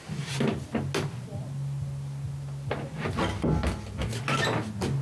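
A few soft knocks and bumps of a person moving about and leaning back against a bedroom wall beside a door, the loudest about three and a half seconds in, over a steady low hum.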